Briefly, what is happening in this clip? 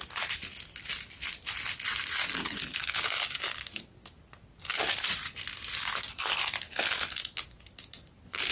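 Small clear plastic bags of diamond painting drills crinkling as they are picked up and handled, in irregular spurts with a few short pauses.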